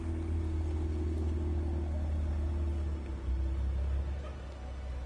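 BMW Z4 M40i's B58 turbocharged inline-six idling through its custom-built valved exhaust, a steady low rumble with no revving.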